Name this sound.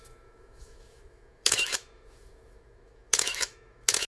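camera shutter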